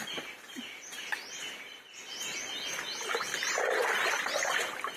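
Shallow creek water splashing and sloshing as a wading person moves and stands up, loudest about four seconds in, over birds chirping repeatedly.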